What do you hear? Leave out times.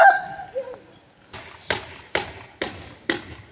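Aseel rooster crowing.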